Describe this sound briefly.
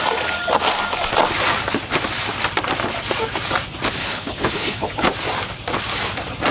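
A cloth wiping large fresh leaves on a woven bamboo tray: repeated brisk rubbing strokes, with the leaves rustling and scraping against the weave.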